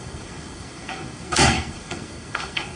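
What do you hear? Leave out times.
A handful of light, irregular clicks and knocks from parts of a 3D printer being handled and fitted during assembly.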